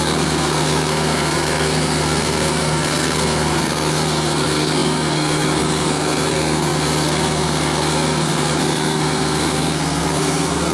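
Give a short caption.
Diesel engine of a used 180 kVA John Deere generator set running steadily at constant speed.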